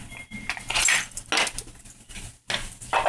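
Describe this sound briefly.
A Bengal kitten's plastic cone collar and metal collar tag knocking and jingling against the food cup and the floor as it eats, in several short bursts of clatter.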